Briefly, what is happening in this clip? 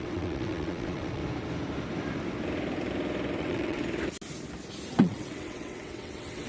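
Steady low running noise.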